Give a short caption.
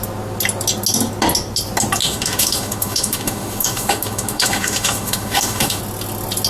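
Hot mineral oil in a stainless steel saucepan crackling and popping irregularly.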